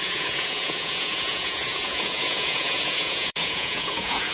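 Raw mutton pieces frying in hot oil in an aluminium pressure cooker, a steady loud sizzle. It breaks off for an instant about three and a half seconds in.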